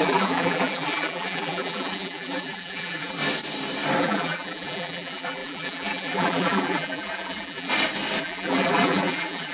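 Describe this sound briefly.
Donmet 132A micro gas-welding torch flame hissing steadily while steel filler wire is fed into a weld on a steel pipe.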